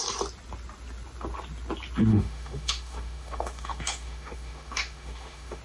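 Close-up mouth sounds of someone eating sauce-coated lobster tail: a wet sucking slurp at the start, then chewing with scattered sticky lip smacks and clicks, and a brief low hum about two seconds in.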